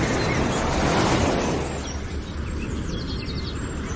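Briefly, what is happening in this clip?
Outdoor nature ambience.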